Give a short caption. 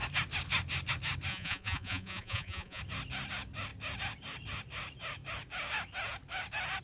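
Insects trilling steadily, with a few short bird chirps.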